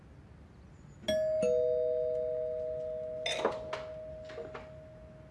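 Two-tone ding-dong doorbell chime about a second in: a higher note, then a lower one, ringing out slowly. A few sharp clicks follow while the chime fades.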